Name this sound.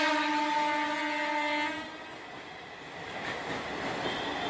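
train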